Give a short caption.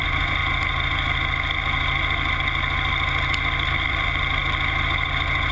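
Timberjack skidder's engine running steadily, heard up close from the hood beside the exhaust stack.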